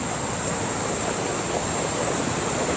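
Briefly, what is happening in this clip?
Steady rush of river water flowing over rocks.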